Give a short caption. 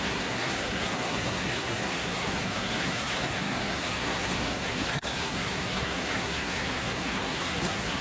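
Steady rain falling, an even hiss that holds without letup.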